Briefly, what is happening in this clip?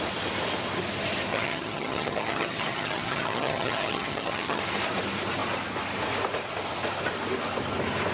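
Canadian Pacific freight train's open-top freight cars rolling past at close range: a steady rumble and rattle of steel wheels on the rails.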